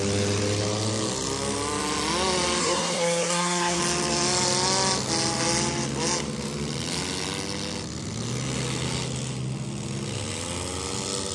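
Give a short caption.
Several demolition derby cars' engines revving up and down, overlapping, as the cars ram and shove each other. Now and then a sharp bang of a car hitting another.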